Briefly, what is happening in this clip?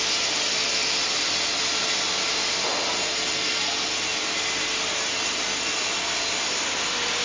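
Serra Bavaria SL 130i horizontal bandmill sawing through a log, a loud steady sawing noise.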